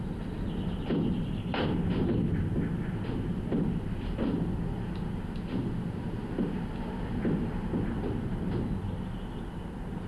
Antakalnis, Lithuania, the hangar
windy day, little aeroport: contact microphones and geophone placed on metallic hangar